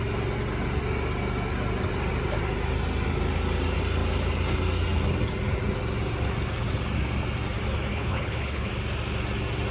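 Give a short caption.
A motor vehicle being driven: a steady low engine hum with road noise.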